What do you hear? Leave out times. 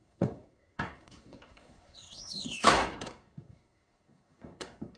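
Footsteps on a wooden floor.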